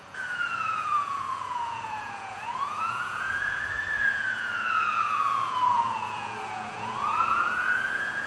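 A siren starts about half a second in and wails. Its pitch slides slowly down over two to three seconds, then sweeps quickly back up, twice.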